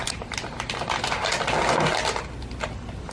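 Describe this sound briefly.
Crinkling and rustling of plastic packaging as a packet of Oreo cookies is opened and handled.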